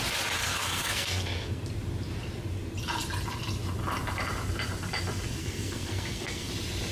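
Banana-flavoured drink poured from a bottle into a glass of ice: a fading hiss in the first second and a half, then faint trickling liquid with small ice clicks.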